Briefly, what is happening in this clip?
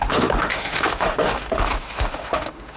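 People eating greedily and messily from torn-open vacuum-packed lunch packs.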